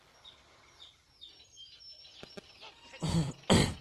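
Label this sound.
bird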